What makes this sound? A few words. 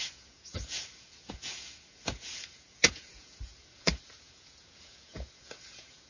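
knocks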